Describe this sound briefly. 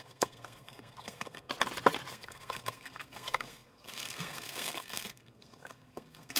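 A cardboard figure box handled and opened by hand, with scattered sharp taps and clicks from the flaps and contents.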